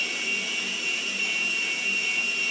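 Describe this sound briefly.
Philco PHP500 planetary stand mixer beating cake batter, its motor running with a steady whine.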